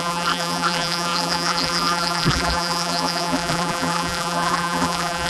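Birdsong: a rapid run of repeated high swooping notes with scattered rising chirps lower down. A single thump about two seconds in.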